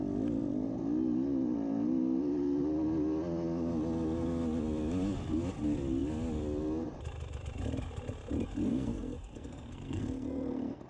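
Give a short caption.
A 300 cc two-stroke enduro motorcycle engine being ridden, its pitch rising and falling constantly with the throttle.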